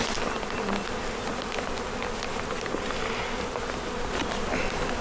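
A Carniolan honeybee colony buzzing steadily from an open hive box. Scattered light clicks and scrapes come from a metal hive tool working between the wooden frames.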